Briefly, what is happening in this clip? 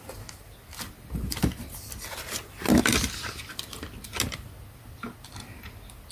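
Scattered light clicks and taps from handling small smartphone parts.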